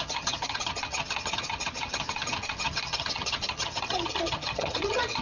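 Fast, even clicking, about ten clicks a second. A voice speaks faintly near the end.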